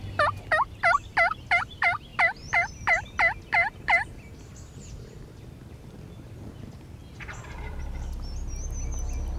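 A run of about a dozen wild-turkey yelps, evenly spaced at about three a second, each a short note that dips and rises again, lasting about four seconds.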